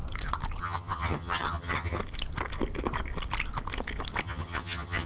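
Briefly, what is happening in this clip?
Close-miked chewing of king crab meat coated in Alfredo sauce: wet mouth clicks and smacks with a soft crunch.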